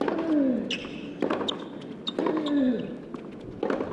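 Tennis rally on a hard court: four sharp racquet-on-ball strikes about a second or so apart, most followed at once by a player's grunt that falls in pitch, with brief shoe squeaks on the court between shots.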